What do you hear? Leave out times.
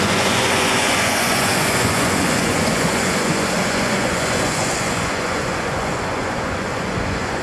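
Two-car British Rail Class 156 Super Sprinter diesel multiple unit running close past, its underfloor diesel engines and wheels on the rails.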